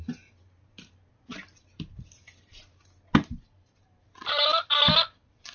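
Plush toys being handled on a carpet: soft rustles and thumps, with one sharp knock about halfway through. Near the end come two short, loud, high, wavering vocal squeals.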